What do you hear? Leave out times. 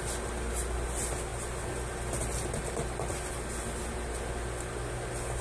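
Cardboard box being opened by hand: scattered sharp clicks, scrapes and rustles of packing tape and cardboard flaps, over the steady hum of an electric fan.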